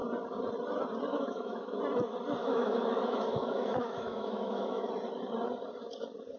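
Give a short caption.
Dense, steady buzzing of a honeybee colony on its exposed comb, many bees humming together.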